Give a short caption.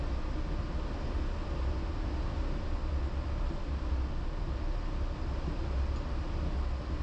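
Yurikamome rubber-tyred automated guideway train running between stations, heard from inside the front car: a steady low rumble.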